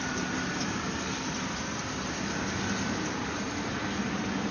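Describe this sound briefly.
Road traffic: cars passing one after another, each swelling and fading.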